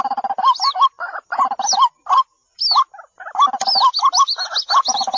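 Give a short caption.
White-breasted waterhen chicks calling for their mother.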